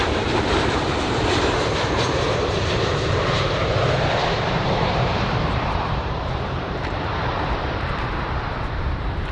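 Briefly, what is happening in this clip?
Large airplane's engines running loud and steady.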